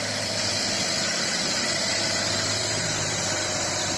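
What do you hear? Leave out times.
Sonalika DI-35 RX tractor's diesel engine running under load while pulling a loaded trolley through mud.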